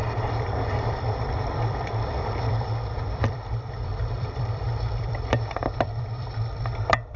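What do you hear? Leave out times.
Steady wind and tyre rumble picked up by a handlebar-mounted GoPro on a moving bicycle.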